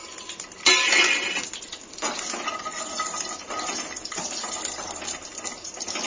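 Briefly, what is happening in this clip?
Bori (dried lentil dumplings) frying in oil in a nonstick kadai and being stirred with a silicone spatula: a steady high sizzle under irregular clatters and scrapes of dumplings and spatula against the pan.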